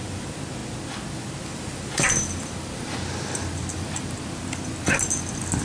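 Metal tag on a cat's collar clinking in two short jingles, about one and a half seconds in and again about four and a half seconds in.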